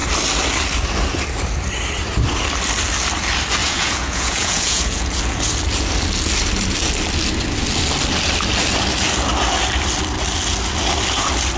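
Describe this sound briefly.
Wind buffeting the microphone, with plastic bag rustling as a hand digs through a bag of cat food.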